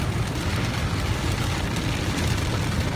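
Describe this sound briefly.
Heavy rain hitting the roof and windows of a moving car, heard inside the cabin over a steady low rumble of tyres on a wet road.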